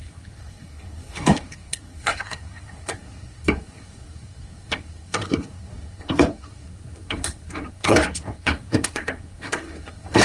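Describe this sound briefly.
Irregular sharp clicks and clacks of needle-nose pliers squeezing the latches on the wire connectors and pulling them off small 12 V battery terminals, with the occasional knock of a freed wire set down on the wooden bench.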